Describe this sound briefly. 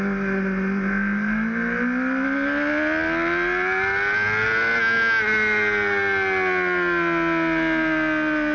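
Honda sportbike engine heard from onboard at track pace: the revs fall, climb, fall and climb again in long sweeps through the corners.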